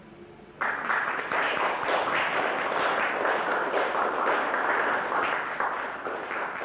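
Audience applauding, breaking out suddenly about half a second in and dense with many overlapping claps, easing off near the end.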